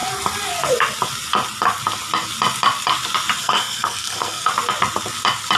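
Onion-tomato masala frying in oil in a pan with a steady sizzle. Over it, a wooden spatula makes many quick, irregular knocks and scrapes as it pushes fish flesh out of a glass bowl into the pan.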